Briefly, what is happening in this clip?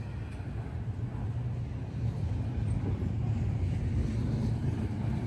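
Intermodal freight train rolling past.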